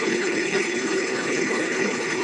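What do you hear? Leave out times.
Steady mechanical running noise with a rattling clatter, like a motor or engine running.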